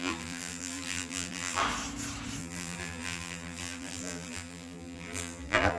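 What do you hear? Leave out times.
Paper towel rubbing in wiping strokes over the painted fuel tank of a Yamaha Ténéré 700 around the filler neck.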